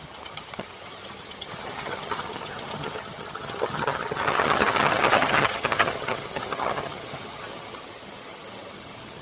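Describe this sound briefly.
Mountain bikes on a dirt forest trail: quick clicking and rattling from the bikes with tyres crunching over dirt and leaves.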